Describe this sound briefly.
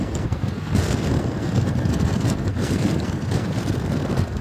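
Steady rumble of a moving passenger train's coaches on the rails, mixed with wind buffeting the microphone at the open door.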